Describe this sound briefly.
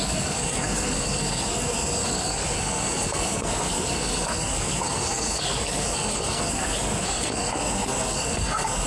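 Insects shrilling steadily in the background.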